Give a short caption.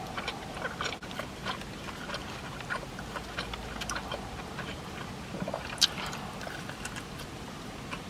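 Biting and chewing a hot pastrami sandwich on a soft roll.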